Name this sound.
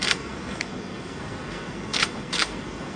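camera shutter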